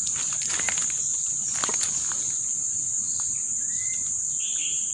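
Steady high-pitched drone of forest insects, with scattered crackles of footsteps on dry leaf litter and a single short chirp about four seconds in.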